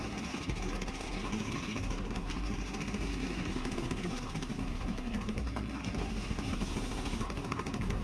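A small 60cc two-stroke kart engine running hard, a steady, dense, rattling buzz.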